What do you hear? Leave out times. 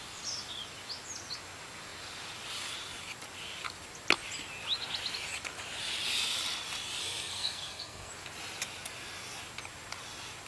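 Outdoor background noise with birds chirping now and then.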